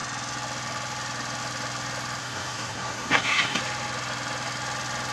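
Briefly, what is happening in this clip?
An engine running steadily with an even hum.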